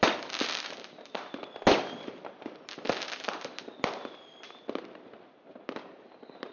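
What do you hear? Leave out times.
Fireworks going off.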